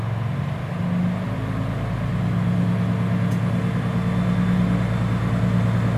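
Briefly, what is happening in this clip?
JR West KiHa 120 diesel railcar pulling away from a station, its diesel engine working under power.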